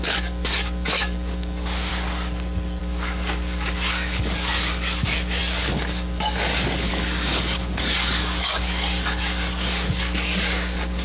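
A steel trowel scraping and spreading wet mortar over a brick patio surface to lay a mortar bed, in a series of rasping strokes. Three short strokes come about half a second in, then the scraping runs on more densely.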